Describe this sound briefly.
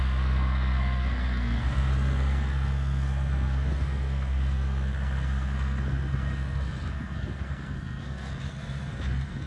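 Heavy earthmoving machine's diesel engine running at a steady pitch, with scattered knocks.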